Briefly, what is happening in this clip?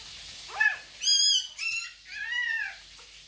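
Newborn puppy crying in short, high-pitched squeals that come in clusters, the cries of a pup separated from its mother outside the whelping crate. A steady hiss runs underneath.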